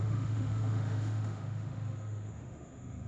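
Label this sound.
rumble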